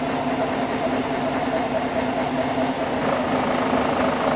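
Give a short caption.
Inside a 1999 Scania CN113CLL city bus under way: its diesel engine and drivetrain drone steadily.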